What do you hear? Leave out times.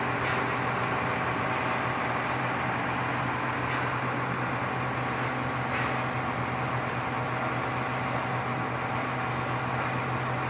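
Diesel engine of an XCMG mobile crane running steadily during a lift.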